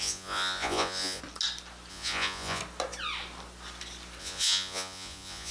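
Cooked king crab leg shells being broken apart by hand and snipped with kitchen scissors: scattered sharp cracks and clicks, the sharpest about four and a half seconds in.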